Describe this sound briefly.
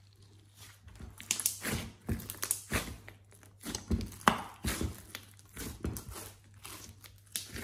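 Glossy slime with clay mixed in being kneaded, squeezed and folded by hand, making irregular wet squishing and crackling pops as trapped air bursts. The sound comes in clusters, with quieter stretches between.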